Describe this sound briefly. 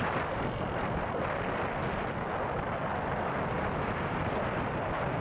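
A motorcycle riding along at speed, heard from the rider's seat: a steady rush of wind and engine and road noise.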